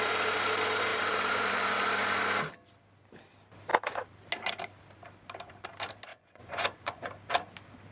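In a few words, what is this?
milling machine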